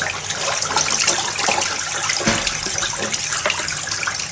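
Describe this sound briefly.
Dishes being washed by hand in plastic basins: steady splashing and trickling water, with scattered sharp clinks and knocks of dishes against each other and the basins.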